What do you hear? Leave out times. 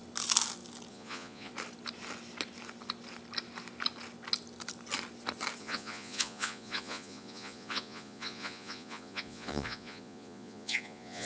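A person chewing a chocolate-dipped churro: crunchy bites and wet mouth clicks.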